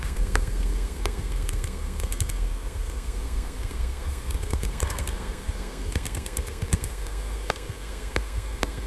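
Typing on a computer keyboard: scattered, irregular keystrokes over a steady low hum.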